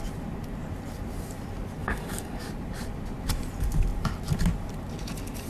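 Gloved hands handling baseball cards in rigid plastic top loaders. A sharp plastic click comes about one and a half seconds in, then a few soft knocks as the holders are set down on the table.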